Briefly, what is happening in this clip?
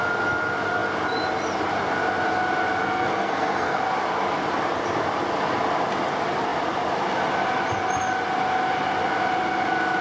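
Perth suburban electric train running, heard from inside the carriage: a steady rumble and rail noise under a two-note whine.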